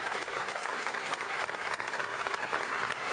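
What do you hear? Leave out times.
Large stadium crowd applauding, many hands clapping in a dense, steady patter.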